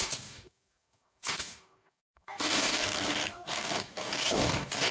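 A pneumatic brad nailer fires a few quick sharp shots into pine boards, then a corded electric drill runs in several bursts as its bit drives into the top board.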